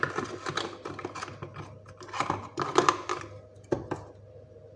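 Small plastic clicks and rustles of a bottle and its dropper being handled and opened, in several short bunches, loudest about two and a half to three seconds in, with one sharp click near four seconds in.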